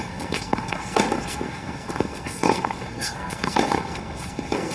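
Tennis ball struck by racket in a groundstroke rally: three sharp hits about a second and a half apart, with lighter taps and footsteps between.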